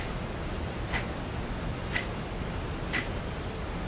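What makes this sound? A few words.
clock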